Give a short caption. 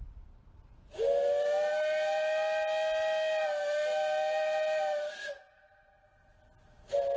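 The J&L 58 steam locomotive's whistle blown on 100 pounds of steam pressure from its rebuilt boiler.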